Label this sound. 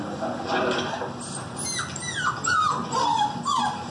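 dog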